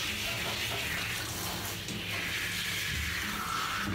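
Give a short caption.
Water spraying from a handheld shower head onto a cat's wet fur, a steady hiss.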